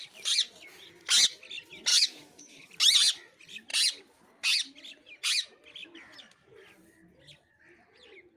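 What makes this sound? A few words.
parakeet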